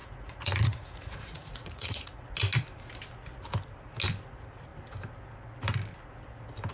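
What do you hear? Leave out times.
Small plastic Minion toy handled with gloved hands: irregular sharp clicks and taps of hard plastic parts.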